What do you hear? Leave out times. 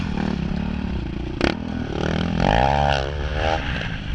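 KTM enduro motorcycle engine running while the bike is ridden along a rough dirt trail, the revs rising and falling several times.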